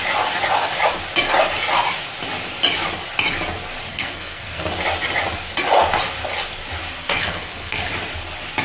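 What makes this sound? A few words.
frying food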